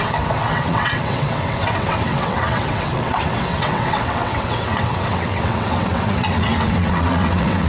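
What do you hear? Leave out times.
Mushrooms in oyster-sauce gravy simmering in a nonstick pan with a faint steady bubbling, stirred with a spatula that clicks and knocks against the pan now and then.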